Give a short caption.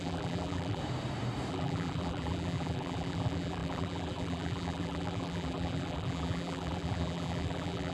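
Steady mechanical drone of a running twin-screw extruder compounding line: a constant low hum under a dense machine and fan noise.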